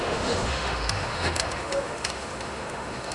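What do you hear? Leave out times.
Handling sounds of raw chicken being threaded onto a metal skewer, with a few sharp clicks.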